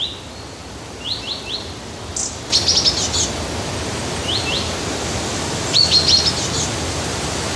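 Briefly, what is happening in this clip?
Birds chirping in short, repeated high notes.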